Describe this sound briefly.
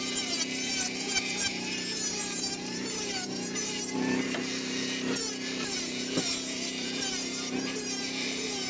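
Modern M2920 electric hand planer running and shaving a wooden beam, a continuous hiss of cutting over the motor's tone, which wavers up and down as the blade bites into the wood.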